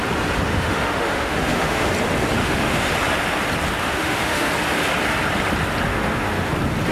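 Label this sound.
waves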